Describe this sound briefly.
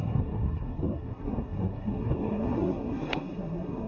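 Strong wind buffeting the microphone throughout.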